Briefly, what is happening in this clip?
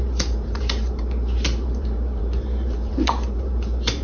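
Tarot cards being shuffled by hand.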